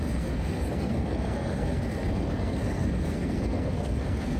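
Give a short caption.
Freight cars of a mixed manifest train rolling past close by: a steady loud rumble of steel wheels on the rails, with clacking over the rail joints.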